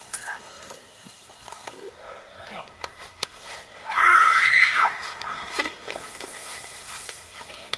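A young person's drawn-out yell, about a second long, rising then falling in pitch, about four seconds in. Faint scattered knocks and short faint vocal sounds come before it.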